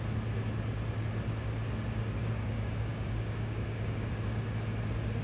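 A steady low mechanical hum over a constant wash of noise, unchanging throughout.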